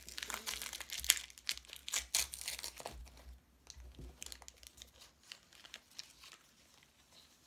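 Foil wrapper of a Match Attax football card pack being torn open and crinkled: a dense crackle for the first three or four seconds that then thins out and fades.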